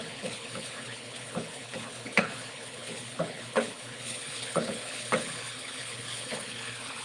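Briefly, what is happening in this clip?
Chopped chilies and seasonings sizzling in a frying pan while a wooden spatula stirs them, knocking and scraping against the pan.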